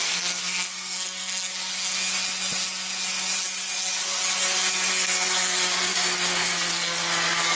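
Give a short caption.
Handheld electric grinder running steadily with a constant high motor whine, its abrasive rasping against the painted steel of a garden tractor's fender to strip it down for repainting.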